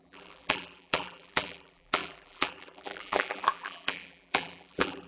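Club hammer striking a brick wall over and over, knocking off old plaster. About a dozen sharp blows come roughly two a second, each ringing briefly.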